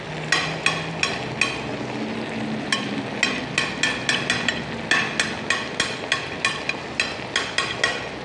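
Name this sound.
spoon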